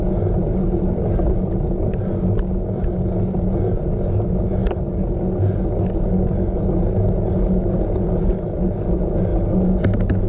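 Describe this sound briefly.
Steady rushing wind on the microphone and rolling noise of a cyclocross bike ridden at speed over rough ground.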